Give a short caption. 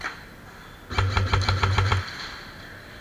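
Airsoft rifle firing on full auto in short bursts.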